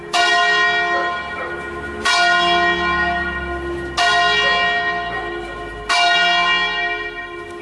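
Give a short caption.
Church bells ringing the noon peal.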